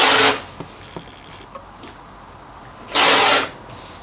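Rotary cutter rolling along an acrylic ruler through fabric folded in half and half again, on a cutting mat. Two slicing strokes about three seconds apart, each about half a second long.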